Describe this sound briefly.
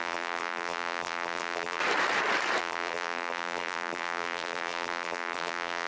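Audience applauding steadily with dense, sustained clapping.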